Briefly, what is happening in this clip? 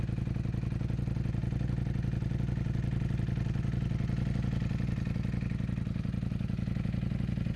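Ducati Panigale V4 Speciale's 1,103 cc Desmosedici Stradale V4 engine idling steadily, with no revs.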